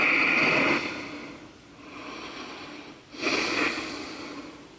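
Two breaths blown out hard through the nose close to the microphone: a louder one lasting about a second at the start, then a shorter, softer one about three and a half seconds in.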